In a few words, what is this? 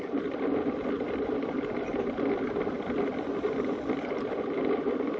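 drill press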